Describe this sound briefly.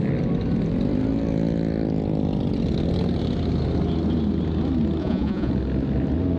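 Several motorcycle engines revving up and down in slow-moving group traffic over steady wind and road noise.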